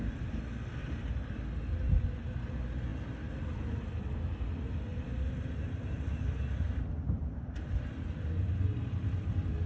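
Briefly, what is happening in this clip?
Ford pickup's engine running with a steady low rumble as the truck crawls forward under load, towing a gooseneck trailer heavily loaded with firewood.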